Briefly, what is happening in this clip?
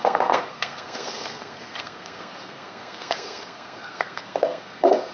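Hands folding a fabric drag chute and packing it into its tube canister.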